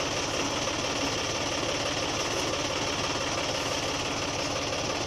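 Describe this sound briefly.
John Deere tractor's diesel engine idling steadily, with an even, fast rhythmic knock.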